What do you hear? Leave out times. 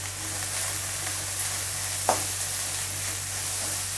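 Chopped onions and curry leaves sizzling in hot oil in a metal kadai, stirred with a metal spatula that scrapes and clicks against the pan a few times.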